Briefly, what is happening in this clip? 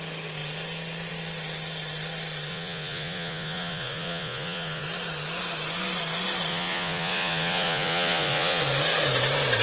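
Pulling tractor's engine at full throttle hauling a weight-transfer sled down the track.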